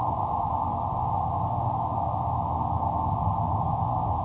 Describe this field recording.
Recording from contact mics attached to the chain link fence on the bridge over Klondike Park Lake. The center of the bridge floats on the lake and its ends are suspended from the shore. The drone from the Labadie Energy Center power plant, 1.3 miles away from the park, is a constant presence. Sound of a plane starts at 1:20.